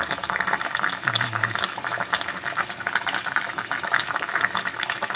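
Kinamatisang bangus (milkfish and tomato stew) simmering in an aluminium pot, its broth bubbling with a steady fine crackle.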